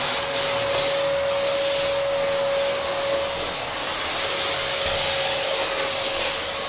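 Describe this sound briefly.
Lit insecticide fumigation cartridge burning: a steady whistle.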